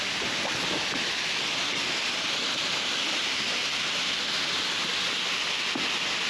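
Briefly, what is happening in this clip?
Steady outdoor background noise, an even hiss.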